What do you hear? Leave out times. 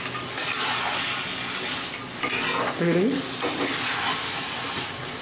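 Metal spatula stirring and scraping curry in an iron kadai, with frequent clinks against the pan over a steady sizzle of frying.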